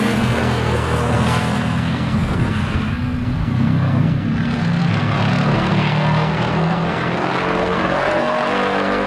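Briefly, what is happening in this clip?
Several hobby-class pickup race trucks running hard around a paved oval, their engines overlapping, with the engine note rising and falling as they accelerate and lift through the turns.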